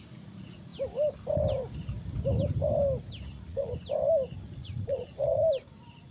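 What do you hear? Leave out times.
Decoy spotted dove cooing in short phrases of two or three notes, repeated again and again.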